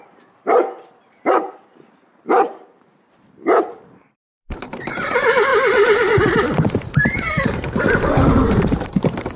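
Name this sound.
animals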